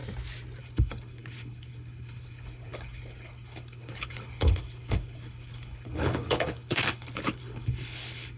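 Trash can bag being changed: scattered knocks and small clinks with short bursts of plastic and paper rustling, the loudest a sharp clatter about six and a half seconds in.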